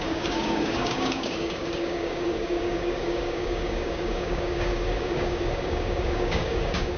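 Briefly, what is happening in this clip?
Tatra T4D tram and B4D trailer running over street track, heard from inside the car: a low rumble with frequent clicks and knocks from the wheels on the rails.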